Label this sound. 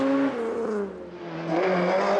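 car engine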